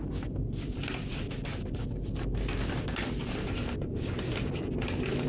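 Sheet of A4 paper rustling and crinkling in the hands in short, irregular rustles as it is bent and creased into shape.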